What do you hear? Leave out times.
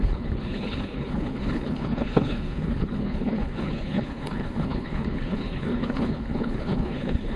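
Steady wind rush and low rumble on the microphone of a bicycle-mounted camera moving at about 15 mph.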